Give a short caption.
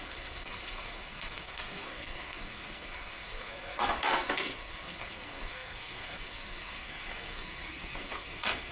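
Chopped ginger and garlic with whole spices frying in oil in a clay kadai, a steady crackling sizzle.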